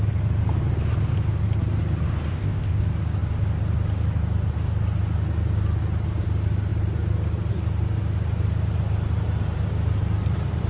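A steady low rumble that holds at an even level throughout, with no distinct events.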